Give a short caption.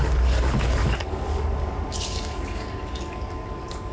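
Wire whisk beating thick, wet pancake batter in a stainless steel bowl.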